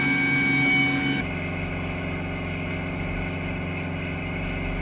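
Steady engine and machinery hum of an M109 Paladin self-propelled howitzer running at rest. About one and a half seconds in it switches abruptly to a deeper, lower hum.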